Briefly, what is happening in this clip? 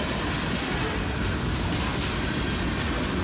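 Canadian National freight train passing close by.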